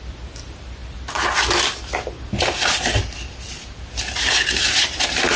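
Paper banknotes rustling softly as a handful of dollar bills is picked up and fanned out, in short bursts that begin about a second in, pause briefly, and pick up again near the end.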